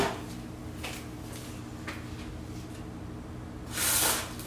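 Kitchen room tone: a steady low hum, opened by a single sharp knock, with a few faint ticks and a short rustling hiss about four seconds in.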